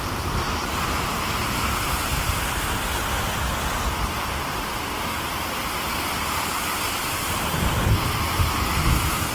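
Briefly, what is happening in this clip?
Cars driving through deep standing floodwater, their tyres sloshing and throwing up spray, over a steady hiss of rain and running water.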